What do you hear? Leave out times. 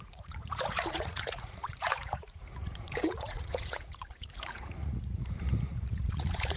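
Water sloshing and splashing around a wading person's legs as he hauls in a cast-net rope, in irregular splashes over a steady low rumble.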